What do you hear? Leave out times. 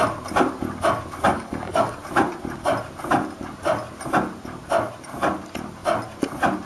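A 100-horsepower hit-and-miss stationary gas engine with twin flywheels running.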